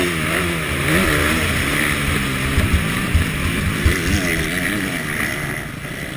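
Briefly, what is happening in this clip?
250 KTM motocross bike's engine, heard onboard while it is ridden hard on a dirt track. The pitch climbs and falls again and again as the throttle is opened and closed.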